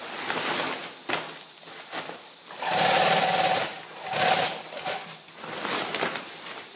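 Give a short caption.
Rotating-hook lock-stitch big-bag sewing machine stitching through woven polypropylene jumbo-bag fabric and webbing.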